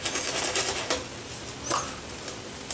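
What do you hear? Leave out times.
Shaving brush being worked over a lathered, stubbled face: faint, continuous scratching and swishing of bristles through the lather, with a few soft ticks.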